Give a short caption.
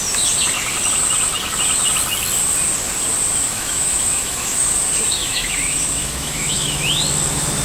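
Outdoor wetland ambience: a steady high-pitched insect drone.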